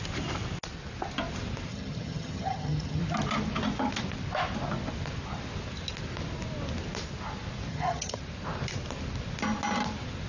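Wood campfire crackling, with sharp pops every second or so. A louder clatter comes near the end.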